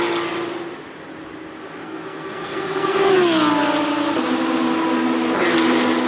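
GT racing cars passing at speed. The engine note drops in pitch as the first goes by right at the start and a second about three seconds in, then a steady engine note runs on.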